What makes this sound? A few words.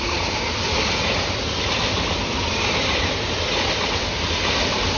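train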